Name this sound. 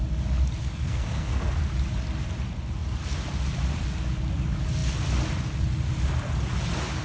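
waves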